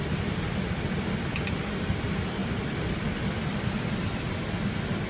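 Steady low hum and hiss inside an Airbus A319 cockpit as the airliner taxis slowly, with two short, faint clicks about one and a half seconds in.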